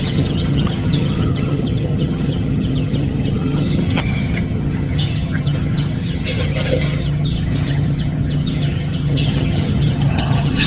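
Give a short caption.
Outdoor ambience: scattered faint bird chirps over a steady low hum.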